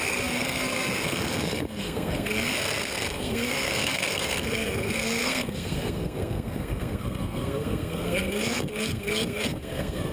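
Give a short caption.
Toyota Starlet drift car's engine revving hard, its pitch climbing and dropping again and again through the corners, with tyres squealing in spells and wind on the microphone.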